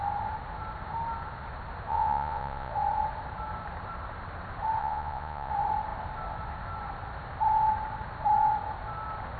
Zerkow - Czeszewo Landscape Park; Warta River Oxbow Lake; Zoom H6 & Rode NTG5
powiat wrzesiński, województwo wielkopolskie, Polska